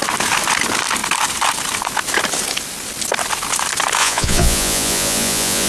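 Paintbrush mixing paint in a clear plastic tray, with irregular light clicks and crinkles of the brush and plastic. About four and a half seconds in there is a low thump, then only a steady hiss.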